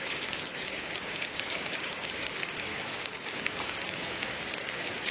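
Light rain pattering: a steady hiss made of many fine, irregular ticks.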